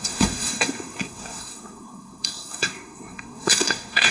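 Cutlery clinking and scraping on a ceramic plate: a few separate sharp clinks, then a quick cluster near the end, the loudest of them last.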